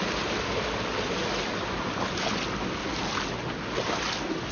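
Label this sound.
waterfall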